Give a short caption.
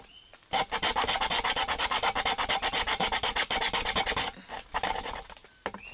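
Small hand saw cutting a slit through the wall of a plastic five-gallon bucket, rapid back-and-forth rasping strokes in three bouts with short pauses between.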